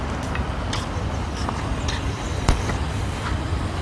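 A single sharp knock of a tennis ball, about two and a half seconds in, over a steady low background rumble.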